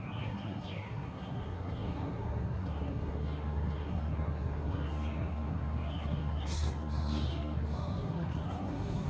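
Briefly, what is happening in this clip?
Songbirds chirping again and again, with a few light clicks.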